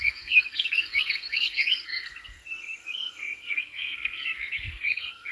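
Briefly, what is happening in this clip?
A chorus of many small forest birds chirping and twittering without a break, quick high notes overlapping, with a few lower calls now and then.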